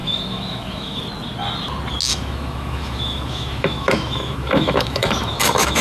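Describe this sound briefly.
Small metal parts clinking and clicking as they are handled: a nut and washer, bolts and a 10 mm socket on the scooter's rear swingarm. The clicks come in scattered bursts.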